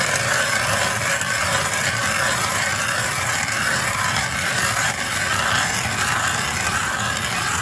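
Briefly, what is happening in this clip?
Hand ice auger boring a hole through ice, its blades cutting and scraping steadily as it is turned.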